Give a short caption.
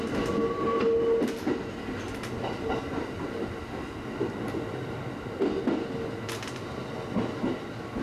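Cabin running noise of a JR East Hachikō Line electric train between stations: a steady rumble of wheels on the rails with a steady hum, and scattered sharp clicks and knocks as the wheels cross rail joints.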